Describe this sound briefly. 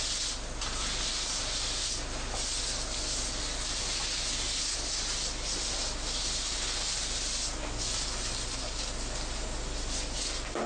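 Gloved hands scrubbing shampoo lather through wet, thick textured hair: a crackly, hissing rubbing that swells and fades with each stroke.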